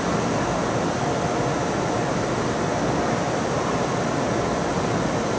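Steady rushing hum of a stationary EMU500 electric multiple unit, its air-conditioning and auxiliary equipment running.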